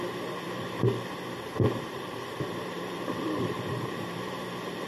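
A pause in a home recording: steady low hum and hiss, with two sharp knocks about one and two seconds in.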